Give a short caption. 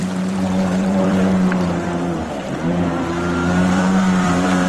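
Mini jet boat powered by a Kawasaki 550 jet ski's two-stroke engine running hard at speed.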